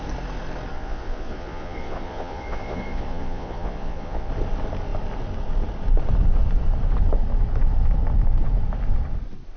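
Mercedes Sprinter Sportsmobile van driving on a gravel road, a low rumble of engine and tyres that rises and falls.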